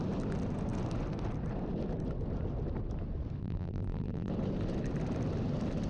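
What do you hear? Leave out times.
Loud, steady rush of wind buffeting the microphone as a B&M steel looping roller coaster train races along its track, with the rumble of the train underneath.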